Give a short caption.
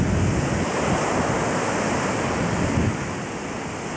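Surf breaking on a sandy beach, with wind buffeting the microphone.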